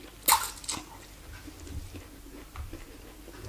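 Close-miked eating of bakso noodle soup: noodles drawn into the mouth and chewed, with one short, sharp, loud mouth sound less than half a second in and quieter smacks and clicks after it.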